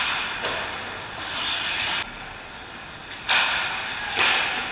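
Hockey skate blades scraping on the ice: several sharp, hissing scrapes, the loudest about three and a half and four and a half seconds in, over a steady rink hiss.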